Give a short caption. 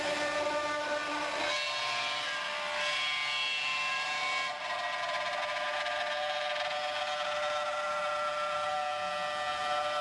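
CNC router spindle with a high steady whine as its bit cuts a curved wooden chair panel.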